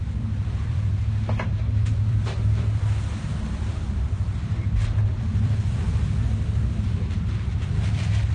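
Offshore patrol vessel under way in rough sea: a steady low drone of the ship's engines under the rush of waves and wind buffeting the microphone, with a few brief splashes.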